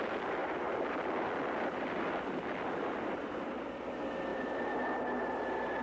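Steady rushing noise of a jet aircraft in flight. About four seconds in, a high tone with a fainter lower one beneath it joins and slides slowly down in pitch.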